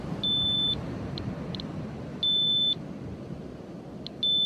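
Geiger counter alarm beeping: three high-pitched beeps, each about half a second long and about two seconds apart, with a few short ticks between them. The alarm sounds when the count goes over three times background, a reading the owner takes as elevated radiation.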